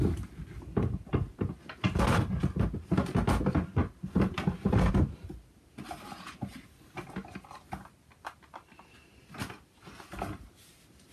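Objects being handled and rummaged through at close range: a busy run of knocks, rustles and clatters, loudest from about two to five seconds in, then scattered quieter clicks and taps.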